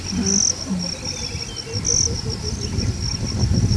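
Crickets chirring in a steady high-pitched band that swells louder about every second and a half, over a low background rumble.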